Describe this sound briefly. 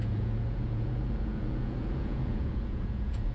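1970 Chevy C10's straight-six engine and road noise heard from inside the cab while driving.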